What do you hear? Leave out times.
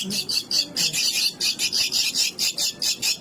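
Javan myna chick begging for food.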